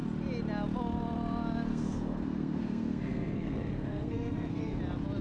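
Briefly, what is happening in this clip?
Motorcycle engine running while riding.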